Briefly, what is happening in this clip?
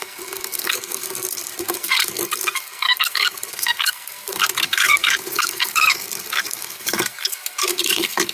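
Irregular small clicks, taps and rattles of plastic and sheet metal as a Dell OptiPlex 9020 small-form-factor desktop is put back together by hand, with parts such as a memory module and the drive cage being fitted into the case.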